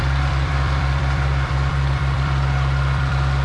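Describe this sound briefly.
John Deere 1010 crawler dozer's four-cylinder gasoline engine running under load while pushing dirt and rubble.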